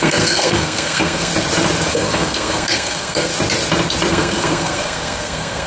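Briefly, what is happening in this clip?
Onions, whole spices and ginger-garlic paste sizzling in oil in a pressure cooker pot, with a slotted spatula scraping and clicking against the pot as they are stirred.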